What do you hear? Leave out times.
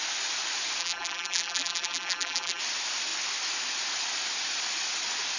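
Small man-made waterfall pouring down tiers of stacked stone into a garden pond: a steady, even rush of splashing water.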